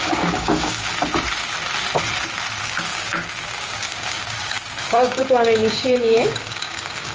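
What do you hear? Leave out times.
Boiled pasta being stir-fried in a frying pan with scrambled egg and vegetables: a steady sizzle with the repeated scrape of a spatula turning it over.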